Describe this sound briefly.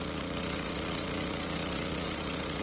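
Small engine-driven water pump running steadily, pumping water out of the pool through its hose; its hum shifts slightly in pitch a few times.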